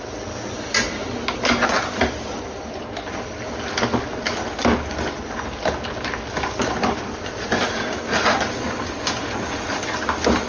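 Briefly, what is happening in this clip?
Metal ladle clinking and knocking now and then against the pots and a mesh strainer as fish soup is ladled and strained, over a steady low hiss.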